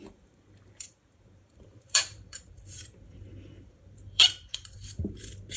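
Metal garlic press clicking and scraping as garlic cloves are crushed: a few faint, separate clicks, with more of them close together near the end.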